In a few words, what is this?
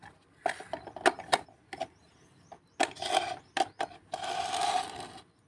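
plastic bag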